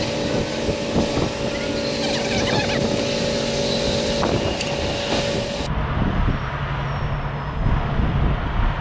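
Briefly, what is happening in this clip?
Heavy vehicle engine running steadily.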